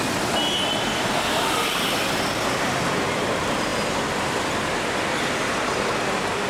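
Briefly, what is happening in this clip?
City street traffic: cars, a van and a motor scooter passing close by, heard as a steady rush of road noise.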